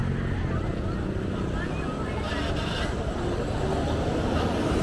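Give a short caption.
Street traffic: motorcycle and motorized-tricycle engines passing several times, each rising and falling in pitch as it goes by, over a steady bed of road noise. People talk in the background throughout.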